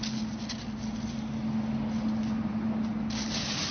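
Dry fallen oak leaves rustling and crackling as a hand rummages through the leaf litter, in several bursts with the loudest near the end, over a steady low hum.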